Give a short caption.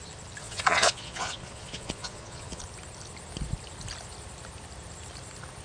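Bare hands digging in wet mud and muddy water: scattered squelches, slaps and sloshes, with a few low thumps as clods are pulled out.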